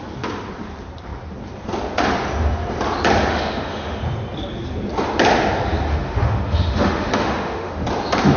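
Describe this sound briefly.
Squash rally.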